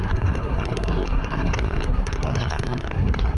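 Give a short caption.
Steady rumbling ride noise with many small rattles and clicks throughout, from a vehicle moving over the spillway.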